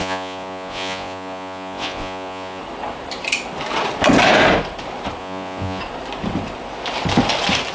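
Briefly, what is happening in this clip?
Fiberglass insulation batts rustling and scraping as they are cut on the floor and pushed into the wall cavities between the studs.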